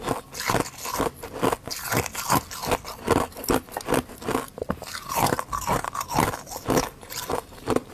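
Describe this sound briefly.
Freezer frost and thin sheets of ice being bitten and chewed close to a clip-on microphone: a dense run of crisp crunching and crackling.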